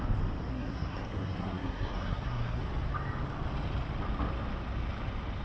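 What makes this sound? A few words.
background rumble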